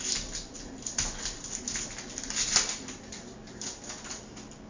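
Plastic wrapper of a trading card pack crinkling and crackling as it is torn open and handled, loudest about two and a half seconds in.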